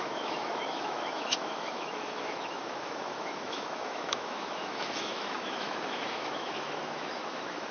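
Steady low background hiss with faint chirps, broken by one sharp click about a second in and a smaller click about four seconds in.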